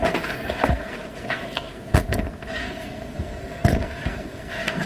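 Camera handling noise: the camera knocked and moved about with fabric rustling against it, giving three sharp knocks about one, two and four seconds in, the middle one the loudest.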